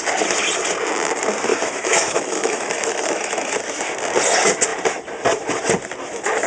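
Rustling and scraping handling noise with scattered light clicks and knocks, and a sharper knock near the end.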